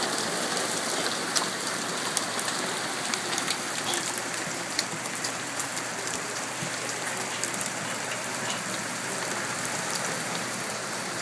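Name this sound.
hail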